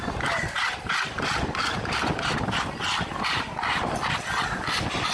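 Large knife blade scraped again and again across a wooden chopping block, about three strokes a second, with a short pause near the end.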